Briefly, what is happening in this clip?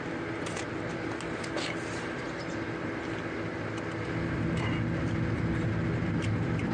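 A motor running steadily with a low hum, under scattered faint clicks and scrapes of a hoof knife paring a horse's hoof.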